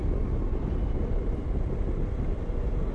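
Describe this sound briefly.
Yamaha Tracer 9 GT's 890 cc inline three-cylinder engine running at a steady cruise, under the rush of wind over a helmet-mounted camera.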